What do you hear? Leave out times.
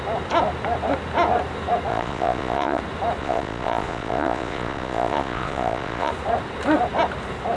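A flock of seagulls calling without pause.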